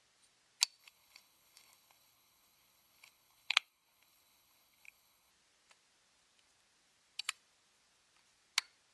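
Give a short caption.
Sharp clicks and taps of plastic and circuit board as the boards of a Kill-A-Watt P3 power meter are handled and fitted back into its plastic case.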